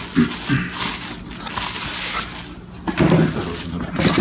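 Cardboard boxes and bubble wrap rustling and crinkling as a packed item is pulled out of its box, with a sharp knock a little past three seconds in.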